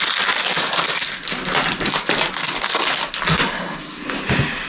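Foil booster-pack wrapper crinkling and tearing as a Pokémon card pack is opened by hand: a dense crackle, loudest in the first second and a half, fading to lighter handling with a few soft knocks near the end.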